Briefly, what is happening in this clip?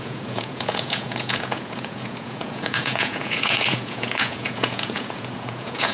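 A sheet of chart paper being folded and creased by hand.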